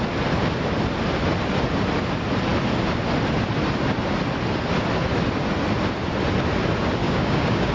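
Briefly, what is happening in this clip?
Steady rushing of whitewater pouring down a steep, boulder-choked creek rapid.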